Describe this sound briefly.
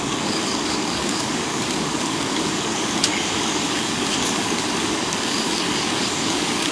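Steady hiss with light crackling from a wok heating over a small wood fire.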